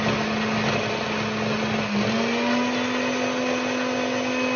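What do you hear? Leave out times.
Electric mixer grinder blending chikoo and warm water into puree.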